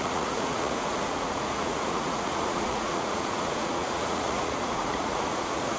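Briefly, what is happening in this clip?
Steady rush of water from a waterfall pouring into a pool and a fast mountain stream.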